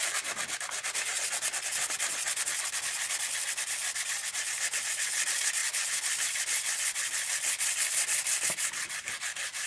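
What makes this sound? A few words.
sanding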